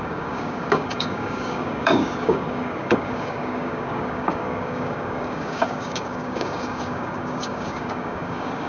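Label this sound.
hand tool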